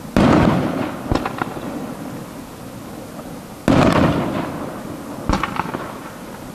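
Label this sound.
fireworks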